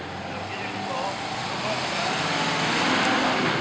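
A road vehicle passing close by: its noise swells to a peak about three seconds in and then fades, with voices talking underneath.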